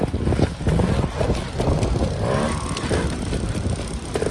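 Trials motorcycle engine revving in uneven short blips as the bike climbs over rocks.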